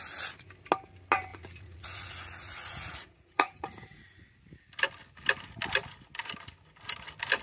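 Aerosol can of brake cleaner spraying in two bursts of about a second each onto a record-changer mechanism to flush out old grease. Sharp metallic clicks follow, and about halfway through a quick, irregular run of light metallic clicking and rattling as the parts are handled.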